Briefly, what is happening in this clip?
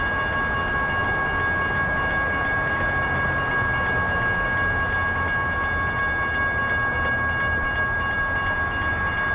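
Railroad crossing warning bell ringing continuously while the crossing is activated.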